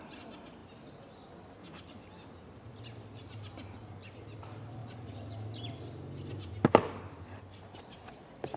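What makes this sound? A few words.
martial arts movement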